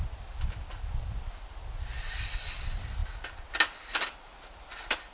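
Aluminum roll-up camp table top being folded and stacked by hand: the metal slats rattle and scrape, then knock together in a few sharp clicks near the end.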